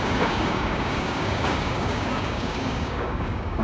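Freight train wagons (tank containers) rolling past: a steady rumble and rattle of wheels on the rails, dying away near the end as the last wagons go by.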